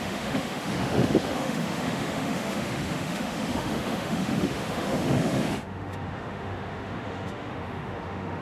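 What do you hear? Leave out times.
Thunderstorm noise.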